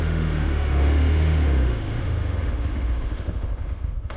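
Hero XPulse 200's single-cylinder engine revving hard for about two seconds, then easing off and fading to a low level about three and a half seconds in, with a single sharp click shortly after.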